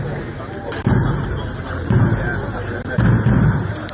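Bass drum of a marching brass band beating time: four low thuds about a second apart, the last two close together, over crowd chatter.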